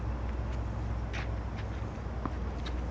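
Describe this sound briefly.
A few faint, sharp pops of tennis balls struck by rackets and bouncing on a hard court during a rally, over a steady low rumble.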